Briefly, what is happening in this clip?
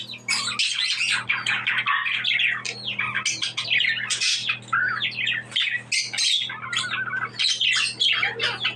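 Many parrots squawking and chirping at once: a dense, unbroken chorus of high-pitched calls over a steady low hum.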